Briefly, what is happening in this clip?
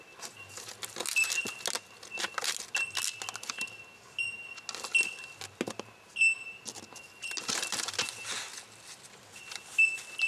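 Quick scratching and scraping strokes of a tool across a painted board, in irregular bursts.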